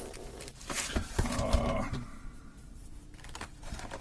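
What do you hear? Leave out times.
Bubble-wrap packaging crinkling and crackling as circuit boards sealed inside it are handled and slid across each other, in many small irregular crackles.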